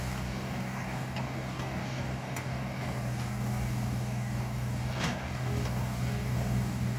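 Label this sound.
excavator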